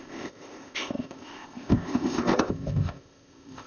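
Handling noise as a glass perfume bottle is lifted out of its cardboard gift-box insert: irregular scraping and rubbing of card with small clicks, and a soft thump near the end.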